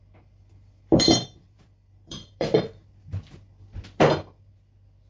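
Several short knocks and clinks of kitchenware being handled, the loudest about a second in and again past the middle.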